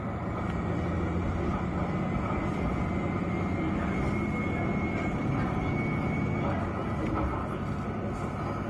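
Diesel railcar engine running, a steady low drone with a faint high whine over it.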